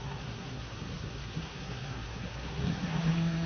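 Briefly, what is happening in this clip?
Royal Enfield Continental GT 650's parallel-twin engine running, heard close to the engine and exhausts.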